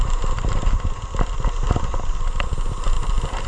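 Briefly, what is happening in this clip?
Motorcycle engine running steadily under a loud, even low rumble, with a steady hum and light rattling clicks.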